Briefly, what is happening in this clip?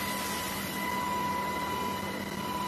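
Helicopter hovering, heard from inside the cabin at the open side door.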